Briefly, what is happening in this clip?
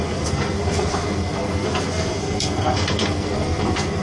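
Steady low rumble under scattered clicks and knocks of items being moved about in a wall cupboard.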